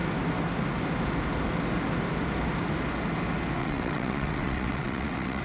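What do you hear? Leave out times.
Steady hum of a standing Long Island Rail Road M7 electric multiple-unit train.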